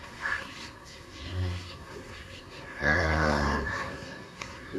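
Holstein-Friesian cow mooing: a short, low call about one and a half seconds in, then a longer, louder moo about three seconds in.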